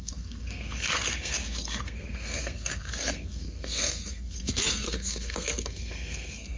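Slime with clay mixed into it being kneaded and stretched by hand: irregular sticky crackling and tearing, with two louder pops a little past four and a half seconds in and near five and a half seconds in.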